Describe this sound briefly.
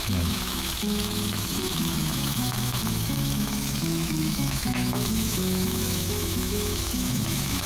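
Shell-on shrimp frying in hot olive oil in a skillet: a steady sizzle, with a few sharp clicks.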